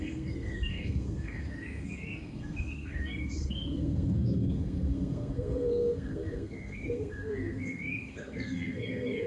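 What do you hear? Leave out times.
Small birds chirping and twittering in quick repeated phrases.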